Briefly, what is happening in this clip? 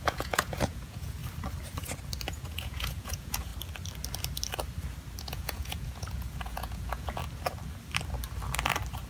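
Sneaker laces being pulled and threaded through the eyelets while lacing up a pair of Air Jordan Retro 5 basketball shoes: faint, irregular rustling and small clicks from the laces and shoe.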